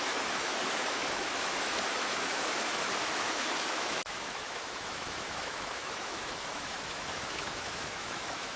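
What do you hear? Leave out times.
Shallow rocky stream rushing over stones in a steady wash of water.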